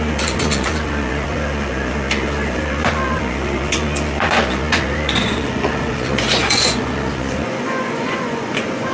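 Small sharp clicks and taps of smartphone parts being handled and snapped back together, loudest a little past the middle, with a few more clicks close together about six and a half seconds in. A steady low hum runs underneath, drops lower about halfway through and stops near the end.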